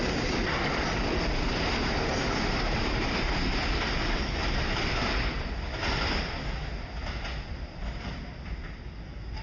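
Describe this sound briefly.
R68 subway train pulling out of the station: the motors whine up in pitch as it starts.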